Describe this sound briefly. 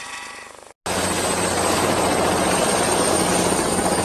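Helicopter rotor and turbine sound, with a high steady whine over the rotor noise.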